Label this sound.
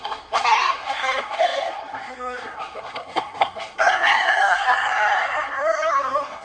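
rooster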